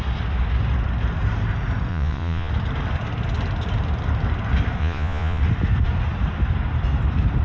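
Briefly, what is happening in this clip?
Canadian Pacific freight train's GP20C-ECO diesel locomotives working in multiple as the train runs away down the line. It makes a steady, even rumble with no horn or sharp sounds.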